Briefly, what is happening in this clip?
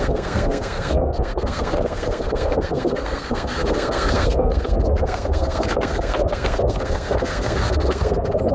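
Hurricane-force wind and driving rain, the wind buffeting the microphone in a steady loud, low rumble.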